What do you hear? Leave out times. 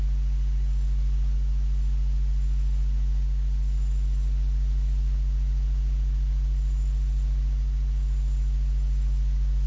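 Steady low electrical hum with a faint hiss, unchanging throughout, with no speech.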